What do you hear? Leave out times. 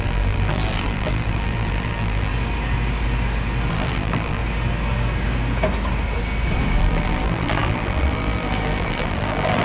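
CAT Mitsubishi FBC18N electric forklift running: a steady low electric-motor hum as it drives and works the forks.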